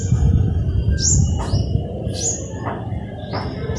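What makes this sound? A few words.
bird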